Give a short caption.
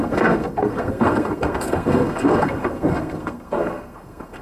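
Scrap metal rattling and knocking as a wire-grid metal panel is shifted against pipes on a loaded trailer.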